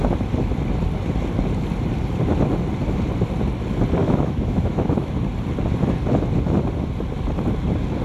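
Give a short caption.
Steady, loud wind buffeting on an action camera's microphone from riding a road bike at about 35 km/h.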